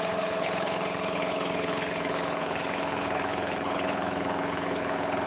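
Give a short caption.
John Deere farm tractor's engine running at a steady low speed, a constant drone whose pitch hardly changes.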